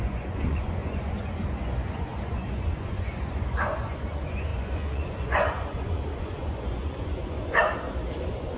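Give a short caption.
Steady high-pitched insect chorus, a continuous trill, over a low background rumble.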